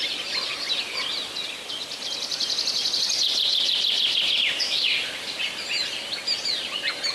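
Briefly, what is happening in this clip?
Songbirds singing.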